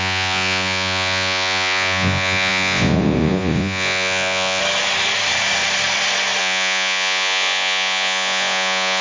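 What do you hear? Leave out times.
Vintage PIFCO 550-watt AC/DC hairdryer running: its brushed motor hums steadily under the rush of blown air.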